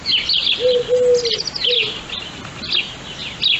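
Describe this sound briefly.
Many small birds chirping busily and irregularly throughout.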